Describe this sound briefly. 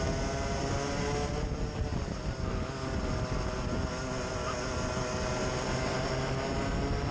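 Onboard sound of a racing kart engine at speed.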